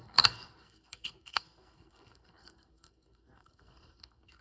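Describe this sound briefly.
Steel Toadfish oyster knife clicking and scraping against a rough oyster shell as its tip is wedged into the hinge and twisted to pry the shell open, with small crunches of shell. The sharp clicks come irregularly.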